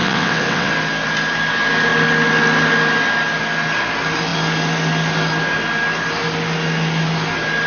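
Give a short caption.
1980 Hoover Junior U2128 upright vacuum cleaner running on carpet: a steady motor hum with a high whine and rushing air. The level swells and dips gently as it is pushed back and forth.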